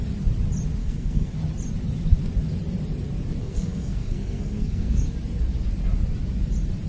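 Wind buffeting the microphone as a steady low rumble, with a short high chirp repeating about once a second.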